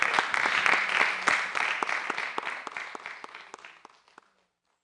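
Congregation applauding, dense clapping that fades away over about four seconds into silence.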